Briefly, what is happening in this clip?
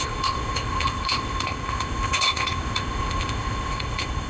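Glass test tubes clinking against each other and the rim of a glass beaker as they are set into a hot-water bath: scattered light ticks and clinks.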